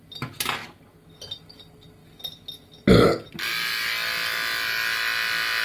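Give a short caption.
A few clicks and knocks of handling.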